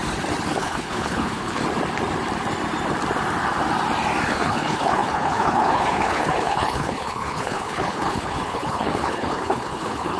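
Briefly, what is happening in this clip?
Steady road noise from a moving vehicle with wind blowing across the microphone, swelling briefly a few times.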